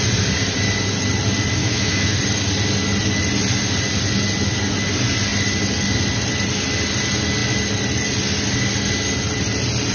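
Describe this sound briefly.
Makita hedge trimmer running steadily as it cuts through leafy plants, a continuous buzzing motor with a steady high whine.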